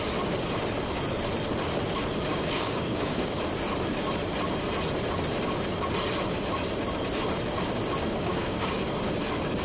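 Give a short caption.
A 1925 La Meuse steam locomotive heard from its cab while running: a steady hiss of steam over the running noise of the train on the track, with a few faint clicks now and then.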